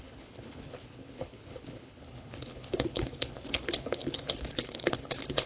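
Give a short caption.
Milk poured from a plastic bottle into a pot of hot canjica.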